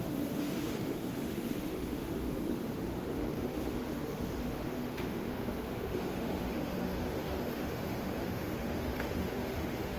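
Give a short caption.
Meat and shrimp sizzling on a large round flat-top griddle over a steady rushing noise.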